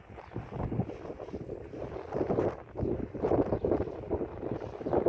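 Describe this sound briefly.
Wind buffeting a phone's microphone.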